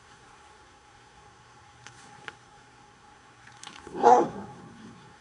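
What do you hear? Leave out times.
Gloved hands sifting loose soil in a plastic tub, with a few faint scrapes and taps.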